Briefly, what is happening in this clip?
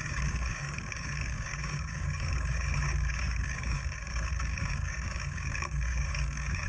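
Fat bike rolling along a packed snow trail, heard as a steady low rumble of the tire and frame through the bike-mounted action camera.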